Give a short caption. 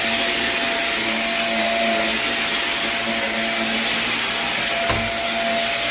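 Vacuum motor of carpet-cleaning equipment running steadily, with a constant whine over an even rushing noise.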